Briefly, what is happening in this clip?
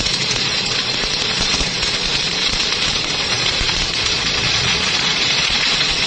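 Stick (electric arc) welding on thick steel plate: the arc crackles and sizzles steadily, with a dense run of small rapid pops.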